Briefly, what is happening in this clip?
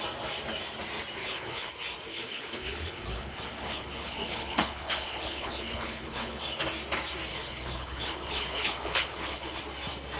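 HO scale model streetcar running on its track: a small electric motor whirring with the wheels rubbing and clicking along the rails, many faint clicks over a steady hiss.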